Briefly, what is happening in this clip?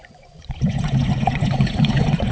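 Scuba diver breathing through a regulator underwater.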